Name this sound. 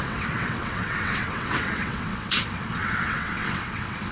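click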